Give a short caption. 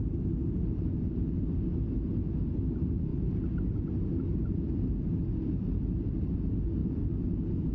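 Steady, loud low rumble of a Boeing 737 jet airliner's engines and rolling noise, heard from inside the passenger cabin as the plane moves along the runway.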